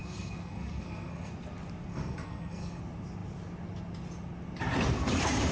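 Munich Type C2 U-Bahn train standing in a station with a steady low hum from the stationary train. About four and a half seconds in, a sudden louder rushing noise sets in, fitting the train's sliding doors opening.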